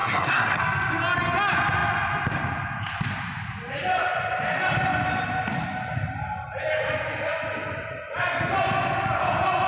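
A basketball dribbled on a hardwood gym floor, with the bounces echoing in the large hall. A singing voice with long held and sliding notes runs over it and is the loudest sound.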